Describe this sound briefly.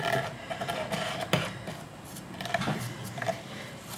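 Ashford wooden drum carder at work as fleece is fed and pressed onto its toothed drums: a dry rasping and scraping of the carding teeth through the wool.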